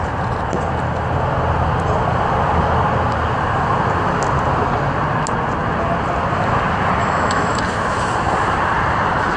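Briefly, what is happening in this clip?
Steady rushing background noise.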